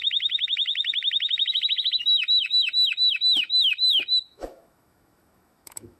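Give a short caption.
Canary singing three phrases of rapid rolling trills.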